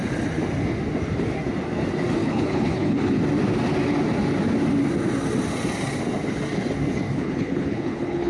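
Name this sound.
electric train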